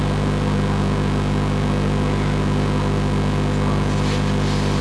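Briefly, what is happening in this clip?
Steady low hum throughout.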